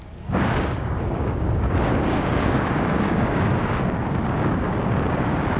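Wind buffeting the microphone of a camera on a moving bicycle: a loud, steady rumble that drops away briefly just after the start, then holds.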